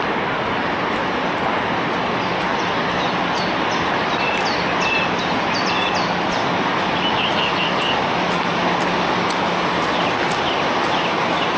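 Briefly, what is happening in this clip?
Steady rush of the Iller river running high in flood, with songbirds singing over it in several short phrases of quick descending notes.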